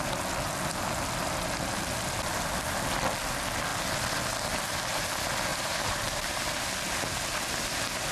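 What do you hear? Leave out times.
A chef's knife chopping an onion on a wooden board, in short irregular runs of cuts.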